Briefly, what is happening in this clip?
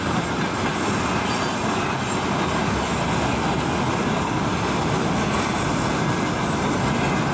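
Freight wagons of a long freight train rolling past close by: the steady rumble and rattle of steel wheels on the rails.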